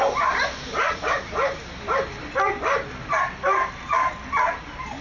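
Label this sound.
dog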